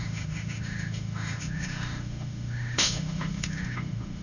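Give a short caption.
Sharp clicks and cracks of hands snapping and cutting fresh green chillies over a cooking pot.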